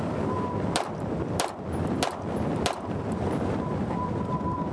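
Four shots from an Atlas Erebus compensated 2011 pistol in 9mm, fired a little over half a second apart, starting about a second in. Wind buffets the microphone throughout.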